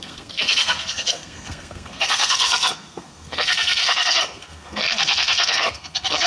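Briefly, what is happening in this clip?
A goat bleating loudly over and over.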